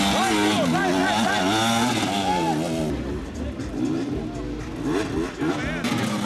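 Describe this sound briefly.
Enduro motorcycle engines revving hard, their pitch rising and falling again and again as the bikes climb steep, muddy slopes, with people's voices mixed in.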